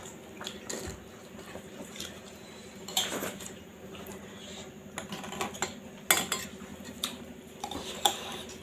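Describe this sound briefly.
Fingers mixing and scooping rice with gravy on a steel plate: irregular clinks and scrapes against the metal, a few sharper ones, with chewing between.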